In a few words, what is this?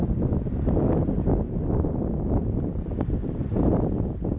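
wind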